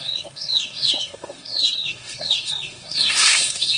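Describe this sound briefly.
Chicks peeping.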